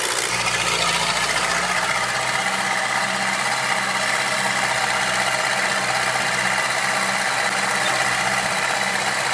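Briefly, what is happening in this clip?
Diesel engine of an old crawler track loader running under load as it digs and lifts a bucket of dirt.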